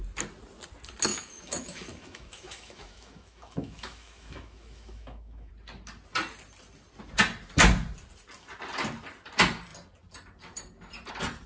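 Scattered knocks, clicks and rustles of doors being handled and a phone carried through a hallway, brushing against clothing; the loudest knock comes about seven and a half seconds in.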